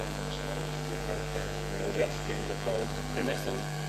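Low, steady electrical mains hum with a ladder of even overtones, under faint, indistinct wavering voice sounds.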